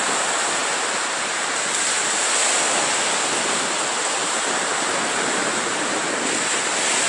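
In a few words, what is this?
ocean waves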